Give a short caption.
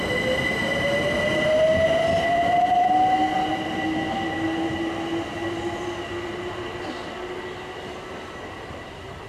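Electric train pulling away.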